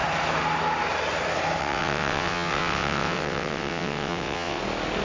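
Diesel engine of an Isuzu box truck running as it drives slowly past close by: a loud, steady drone with a low hum under it.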